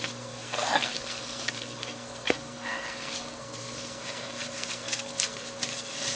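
Soft rustling of a disposable diaper being put on and fastened, with one small click, over a steady low hum.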